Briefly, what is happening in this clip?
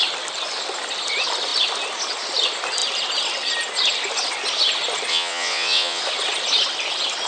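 Birdsong: many small birds chirping in quick, overlapping short calls throughout, over a steady soft wash of rippling water.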